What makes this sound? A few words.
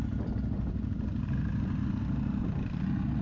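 ATV engine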